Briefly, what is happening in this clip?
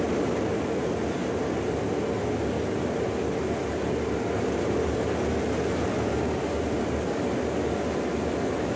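Tunnel car wash equipment running: a loud, steady din of water spraying and cloth wash brushes turning, with a steady hum underneath.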